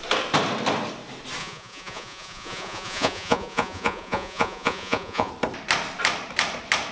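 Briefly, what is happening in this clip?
Mallet striking a chisel into a timber: a few scattered knocks.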